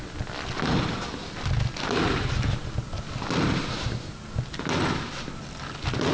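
Left jabs from boxing gloves landing on a target, five sharp smacks spaced about a second and a half apart, with light shuffling between them.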